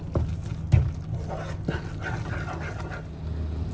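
Wooden spatula stirring thick mushroom masala in a non-stick pan, with a few sharp knocks of the spatula against the pan in the first two seconds and soft wet scraping and squelching after.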